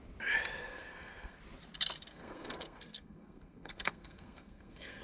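Light clicking and jingling of fishing tackle being handled, with a few sharp clicks about one and a half and three and a half seconds in.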